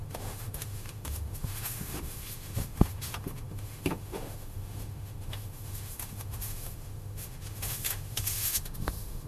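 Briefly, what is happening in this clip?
Paper minibar price list being handled and rustled.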